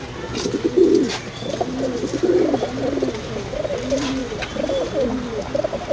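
Several domestic pigeons cooing, their low coos overlapping and repeating.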